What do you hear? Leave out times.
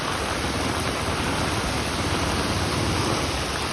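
Heavy rain pouring onto a street and pavement, a steady dense hiss.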